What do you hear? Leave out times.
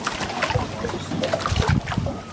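Lake water lapping and sloshing against a wooden dock, with scattered small splashes and knocks.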